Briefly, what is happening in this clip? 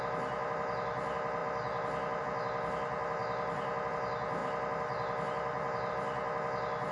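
GE MRI scanner's gradient coils buzzing steadily while it runs an axial T1 fast spin echo (FSE-XL) sequence. The loud, even drone is made of several steady pitched tones with a faint regular pulse, and stays the same throughout.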